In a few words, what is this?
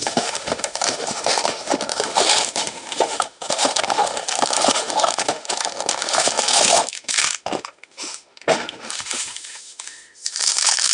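card pack wrapper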